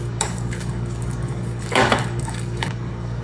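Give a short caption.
Metal spoon stirring flaked tuna and mayonnaise in a small glass bowl, clinking against the glass about half a dozen times.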